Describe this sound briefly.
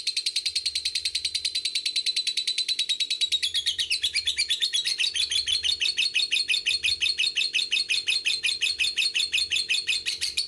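Lovebird calling.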